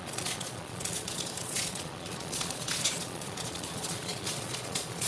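Paper envelopes rustling and crinkling in short, uneven scratches as they are opened by hand.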